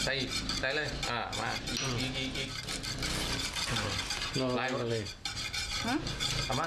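Ingredients being stirred and mixed in a bowl, a utensil scraping and clicking against the bowl again and again.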